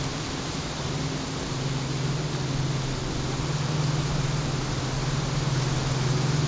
On the completely bare fields of the Burgundy area, wind rushes in a copse. Trees fold into the wind.
France